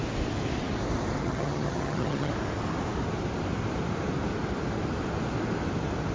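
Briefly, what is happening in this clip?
White-water rapids of a fast river rushing over rocks, making a steady, even sound like white noise.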